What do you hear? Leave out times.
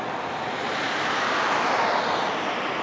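Steady city traffic.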